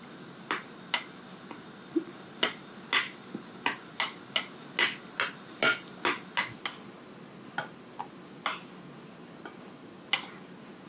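A run of sharp, irregular clicks and taps, about twenty in all, coming thick and fast in the middle and thinning out toward the end.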